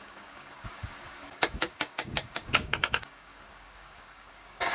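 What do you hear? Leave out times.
Power tools working wood in several separate bursts.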